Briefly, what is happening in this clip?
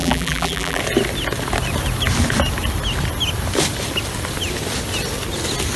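Ducklings peeping faintly: a string of short falling chirps.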